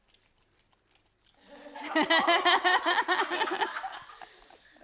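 A burst of laughter lasting about two seconds, in quick repeated pulses, after a stretch of faint soft clicking.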